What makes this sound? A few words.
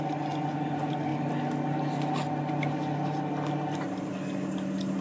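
fork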